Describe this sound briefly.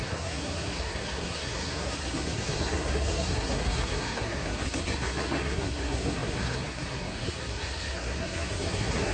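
Freight cars of a Norfolk Southern mixed freight train (covered hoppers and tank cars) rolling past close by: a steady rumble of steel wheels on the rails that swells and eases in waves.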